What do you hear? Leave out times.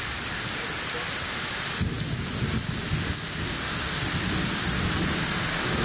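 Heavy rain pouring onto lake water in a thunderstorm, a steady hiss.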